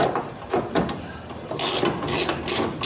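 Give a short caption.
Ratchet wrench clicking as bolts are backed out of a car's steel firewall, the bolts that hold the ballast resistors.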